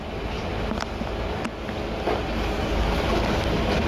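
Steady low hum of the ship's machinery, with a few light clicks over it.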